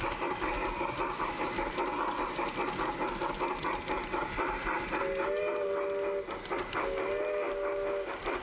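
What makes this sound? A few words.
model train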